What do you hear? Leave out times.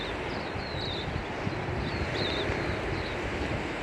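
Small lake waves lapping and washing on a pebble shore, a steady rush of water. Over it, a small bird chirps again and again in short, high calls.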